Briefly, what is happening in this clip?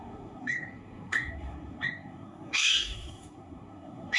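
Pet parakeet calling: a few soft short chirps.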